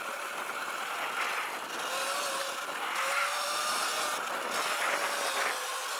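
Sur-Ron Light Bee electric dirt bike being ridden, its KO Moto Factory Spec motor whining and wavering up and down in pitch as the throttle is worked, over a steady rushing noise.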